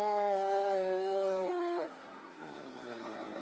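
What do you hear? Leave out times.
Stihl MS290 two-stroke chainsaw running at full throttle, cutting through a log.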